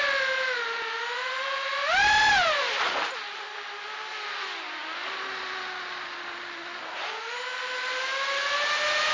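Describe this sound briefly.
FPV racing quadcopter's 2203 2300kv brushless motors spinning 5-inch tri-blade bullnose props, heard through the onboard camera.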